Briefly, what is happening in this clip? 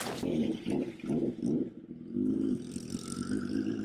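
Motorcycle engine with freshly re-jetted carburettors revving as the bike pulls away on a test run.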